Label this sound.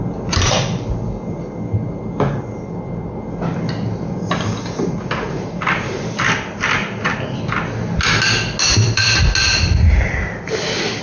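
cutlery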